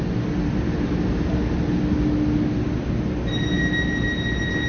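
Taiwan Railway EMU3000 electric multiple unit standing at the platform with its doors open, its onboard equipment humming steadily over a low rumble. About three and a half seconds in, a steady high warning tone starts: the door-closing warning before departure.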